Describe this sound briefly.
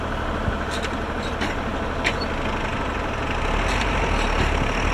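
Diesel tractor engine running steadily while its front loader works a load of wet clay.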